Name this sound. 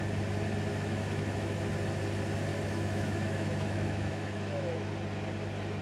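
washing machine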